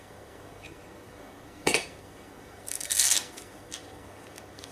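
Hands unfastening the retention strap on a black hard-plastic knife sheath: one sharp click about two seconds in, then a brief scraping rustle a second later.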